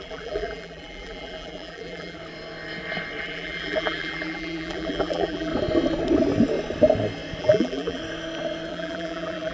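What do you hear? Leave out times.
Muffled underwater sound: a steady motor hum carried through the water.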